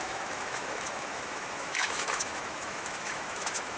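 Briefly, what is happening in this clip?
Wooden bamboo skewers clicking and scraping against one another and the plastic pipe rings as they are pushed into a tightly packed bundle by hand: irregular light clicks and short scratchy rustles.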